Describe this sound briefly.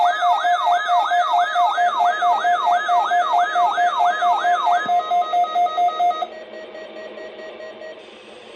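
Two short buzzy NOAA Weather Radio SAME data bursts come first: the coded header of the Required Weekly Test.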